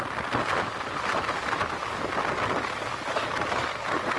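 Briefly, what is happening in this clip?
Steady rushing noise of a passenger train running at speed, heard with the microphone held out in the slipstream beside the coach, so the wind on it blends with the rumble of the wheels on the rails.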